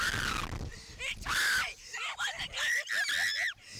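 Two riders on a Slingshot thrill ride screaming and laughing: three long, high screams with bursts of laughter between them. A loud low rumble of wind buffets the microphone underneath.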